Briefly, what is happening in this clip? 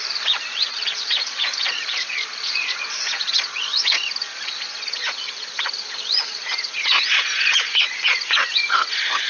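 Birds chirping and calling.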